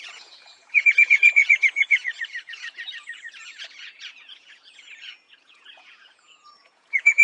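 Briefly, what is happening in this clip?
Rosella calling: three long runs of rapid, evenly repeated notes, each starting loud and sliding slightly down in pitch as it fades, with softer chatter between them.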